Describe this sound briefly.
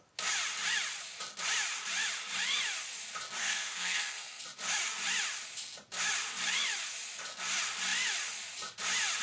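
Cordless drill spinning a poppet valve on its seat in a Porsche 944 cylinder head, with gritty lapping compound between them: a harsh grinding rasp over the drill's motor whine.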